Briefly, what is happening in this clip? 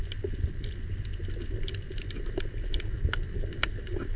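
Underwater sound picked up through a camera's waterproof housing: a steady, muffled low rumble of moving water with many scattered sharp clicks.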